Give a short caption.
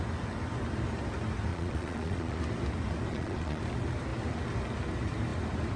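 HO scale model train rolling past along the track: a steady low rumble of wheels on rails and the locomotive motor, with a few faint clicks.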